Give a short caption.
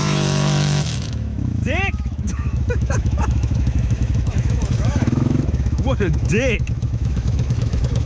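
Honda Rubicon ATV engine running under load while the quad is stuck in deep mud and being pulled out on a tow rope.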